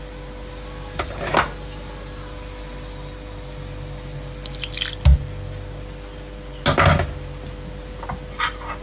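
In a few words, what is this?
pouring water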